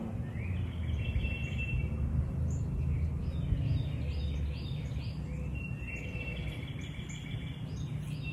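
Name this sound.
songbirds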